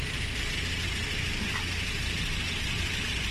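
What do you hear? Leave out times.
Steady low rumble with a hiss above it, unbroken and with no single event standing out: outdoor background noise.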